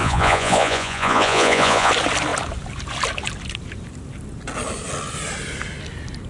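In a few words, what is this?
water splashing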